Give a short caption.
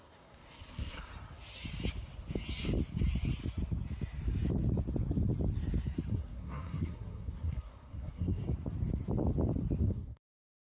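Wind buffeting a phone microphone outdoors, a rumble that rises and falls in gusts.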